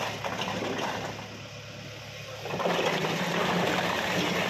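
A load of bricks slides and clatters off a tipped tractor trolley in a continuous rushing cascade. It eases briefly and then surges again, louder, about three seconds in. The Mahindra 585 DI XP Plus tractor's diesel engine runs steadily underneath.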